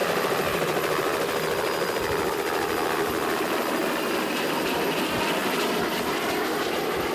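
Robinson R66 Turbine helicopter lifting off and climbing away: steady turbine and rotor noise with a fast, even rotor beat.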